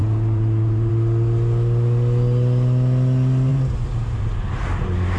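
Big single-turbo Mazda RX-7 rotary engine heard from inside the cabin, droning as the revs climb slowly under light throttle. About four seconds in the note breaks off, as for an upshift, and picks up again at lower revs after a brief rush of noise.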